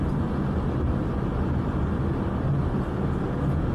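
Steady airliner cabin noise in flight: the engines and rushing air heard from inside the cabin as an even, low drone with a faint hum.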